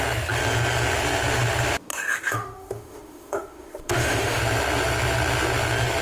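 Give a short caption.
Stand mixer motor running as a flat beater mixes flour into cookie dough. It is switched off and on in short runs.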